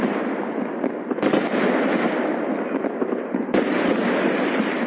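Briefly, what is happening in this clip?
Fireworks going off.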